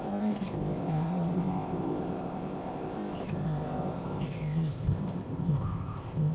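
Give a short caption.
Renault Super 5 GT Turbo's turbocharged four-cylinder engine heard from inside the cabin, driven hard at full rally pace: the note climbs through the revs and drops sharply again and again as the driver shifts gears and lifts off.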